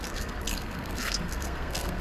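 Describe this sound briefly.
Close-up chewing, with irregular small clicks of the mouth, over a low steady hum.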